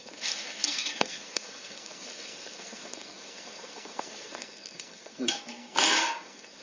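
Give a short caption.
Curry boiling and sizzling in an iron kadai, a steady bubbling hiss. Several louder spluttering bursts come through it.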